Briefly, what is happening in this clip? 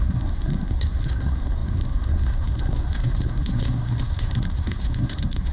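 Fire crackling: irregular sharp pops and snaps over a steady low rumble.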